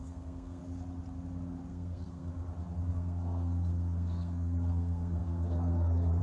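A steady low hum made of several held tones, growing louder about two and a half seconds in, with a few faint short high chirps over it.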